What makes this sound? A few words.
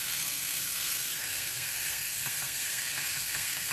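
frying pan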